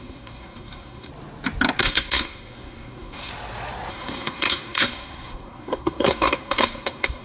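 Plastic trim clips clicking as they are pressed partway into the mounting holes of a carbon-fibre rear diffuser panel. Two pairs of sharp clicks a few seconds apart, then a quicker run of smaller clicks near the end.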